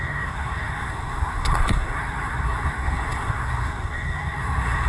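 Wind rushing over the camera microphone in tandem paraglider flight, a steady rush with a fluttering low rumble. Two sharp clicks sound close together about two seconds in.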